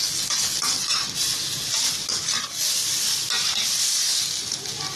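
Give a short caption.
Chicken pieces with onion and tomato sizzling in a stainless steel kadai while a metal spoon stirs them, scraping and clacking against the pan many times.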